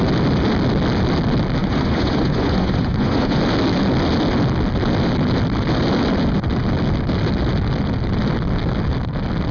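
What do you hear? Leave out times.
A motorcycle riding steadily at road speed, heard as loud, even wind rush buffeting the bike-mounted microphone, with the bike's running noise blended in.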